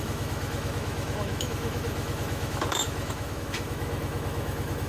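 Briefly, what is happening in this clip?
An engine idling steadily with an even low throb.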